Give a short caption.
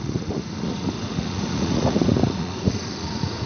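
Semi-automatic hydraulic double-die paper plate machine running with a steady hum.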